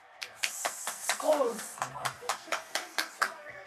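A quick run of sharp hand claps, about five a second, with a short falling vocal cry about one and a half seconds in.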